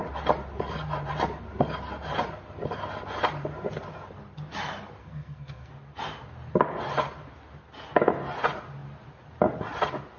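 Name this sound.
hand plane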